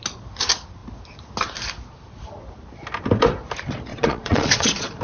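Scattered clicks, knocks and rustling from hands working at a plastic tail light housing to pull it free of its snap-in clips. The sounds are sparse at first and grow busier and louder in the last two seconds or so.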